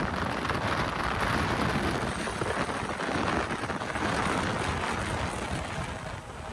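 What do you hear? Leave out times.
Small motorboat running under way at speed, its engine noise mixed with water rushing past the hull and wind buffeting the microphone, the rush swelling and easing a little.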